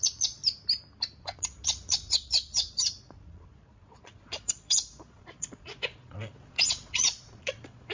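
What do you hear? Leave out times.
Baby monkey squealing in long runs of rapid, high-pitched calls that glide up and down in pitch, with short pauses between runs: the cries of an upset baby monkey.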